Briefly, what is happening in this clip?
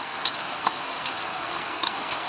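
Chopped shallots, garlic, chilli and tomato stir-frying in oil in a wok over high heat: a steady sizzling hiss with scattered sharp crackles and spatula clicks.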